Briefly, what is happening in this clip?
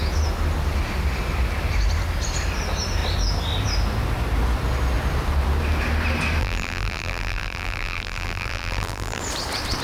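Outdoor background: a steady low rumble, with small birds giving short, high chirps several times.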